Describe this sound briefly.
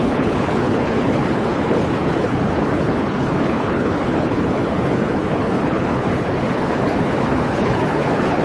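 Fast-flowing floodwater rushing over a road, a steady rush of noise.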